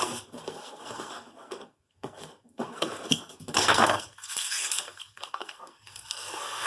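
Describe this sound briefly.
Cardboard box flaps and a sheet of packing board being handled, folded and slid. The sound is irregular scraping, rustling and light knocks in bursts with short pauses.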